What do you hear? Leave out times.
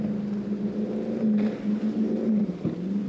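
Cigarette 42 speedboat's engines running at speed.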